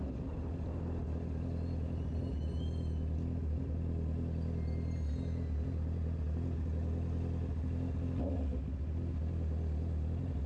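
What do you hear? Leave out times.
Honda CB650R's inline-four engine running as the motorcycle is ridden.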